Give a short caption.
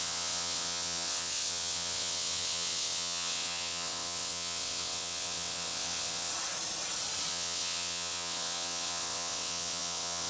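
Jet of water from a pistol-grip garden hose nozzle hissing steadily as it hits a rug.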